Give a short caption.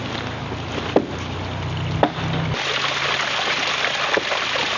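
Two sharp knocks.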